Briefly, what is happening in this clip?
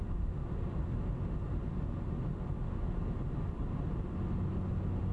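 Car cabin noise while driving at road speed: a steady low engine drone with tyre and road rumble.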